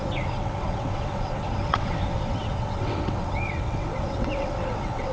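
A golf club striking the ball once on a short chip shot toward the green: a single sharp click about one and a half seconds in.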